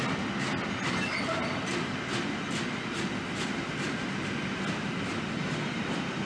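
Freight train of double-deck car-transporter wagons loaded with new cars rolling past. Its wheels click over the rail joints in a regular clickety-clack, about two or three clicks a second, over a steady rumble.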